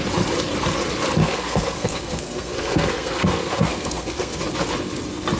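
Metal wire whisk stirring flour into sautéed vegetables in a stainless steel pot, knocking and scraping against the pot at an uneven pace, with a few louder clinks past the middle. The flour is being cooked into a roux.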